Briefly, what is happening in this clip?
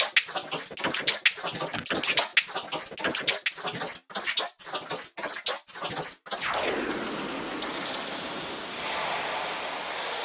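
Garbled, alien-like vocal fragments made from a looped voice sample run through the Polyverse Comet reverb plugin, its reverb size, decay and pre-delay modulated in rhythm by an envelope follower driven by a drum groove, so the sound stutters and warbles in rapid chops.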